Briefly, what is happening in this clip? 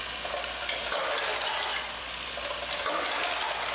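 Delta Counter LCM22 piece-counting machine running: brass fittings clatter and clink as they are fed and counted down the chute into a box, over a steady low machine hum.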